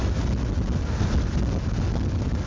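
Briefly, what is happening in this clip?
Loud, steady rush of wind and road noise from a moving car, with wind buffeting the microphone.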